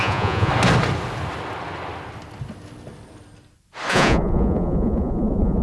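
Crash-test car impact: rushing noise ending in a sharp bang about half a second in, then dying away. A sudden, loud burst of noise starts just past four seconds and keeps on.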